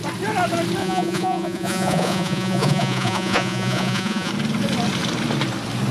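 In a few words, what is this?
car engine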